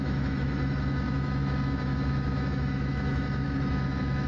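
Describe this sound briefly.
Steady drone of a ship's machinery: a strong low hum with several steady tones above it, unchanging throughout.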